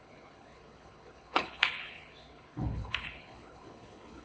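Snooker shot: a sharp click of the cue tip on the cue ball, a second click of the cue ball striking an object ball about a quarter second later, then a deeper thud with another click about a second after that.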